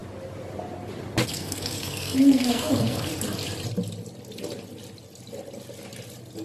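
Kitchen tap running into a stainless steel sink while raw meat is rinsed by hand under the stream. The water comes on suddenly about a second in and runs loudest for a couple of seconds, then softer.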